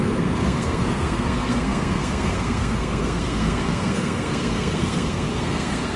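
Steady low rumble of a car's engine and road noise, with a single short click right at the start.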